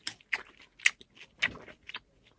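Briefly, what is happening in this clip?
Close-up chewing of a mouthful of Raisin Bran flakes in milk.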